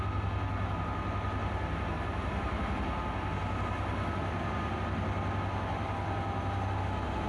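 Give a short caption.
A standing train idling: a steady low engine hum with a few steady whining tones above it, holding even throughout.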